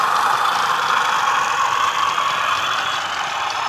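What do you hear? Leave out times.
Hornby Class 31 model locomotive's DCC sound decoder playing a recorded Class 31 diesel engine through its small onboard speaker, mixed with the rattle of the model's wheels on the track.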